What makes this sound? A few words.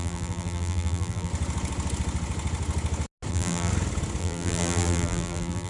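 motorcycle engine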